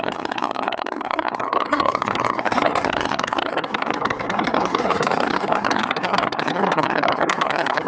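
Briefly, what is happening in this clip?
Space Shuttle launch roar heard from miles away: a loud, steady rumble thick with rapid crackle from the solid rocket boosters.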